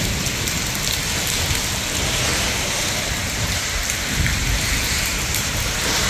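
Steady rain falling on wet pavement and parked cars, an even hiss with a low rumble underneath.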